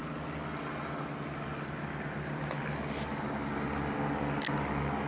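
Steady low drone of a distant motor vehicle engine, growing a little louder toward the end, with one sharp click about four and a half seconds in.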